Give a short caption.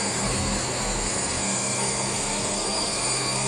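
Bosch Maxx 7 front-loading washing machine's motor and drum spinning with a steady whir, running up slowly through about 500 to 540 rpm in the spin stage of its service test mode.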